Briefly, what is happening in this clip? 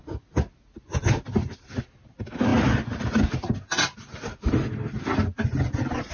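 Scissors cutting the packing tape on a cardboard box.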